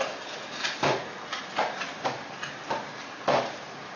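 Pages of a large hardcover book being flipped through by hand: a string of soft page flicks at an uneven pace, the clearest about three and a half seconds in.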